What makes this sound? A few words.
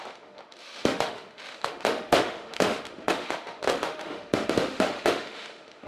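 fireworks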